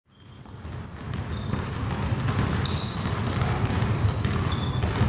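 Basketball gym sounds fading in: sneakers squeaking on a hardwood court and a basketball bouncing, over a steady background din.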